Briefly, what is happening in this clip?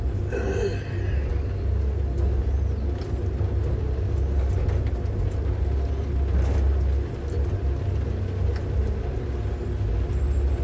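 Heavy forestry machine's diesel engine running steadily, heard from inside its cab, with heavy rain on the cab glass.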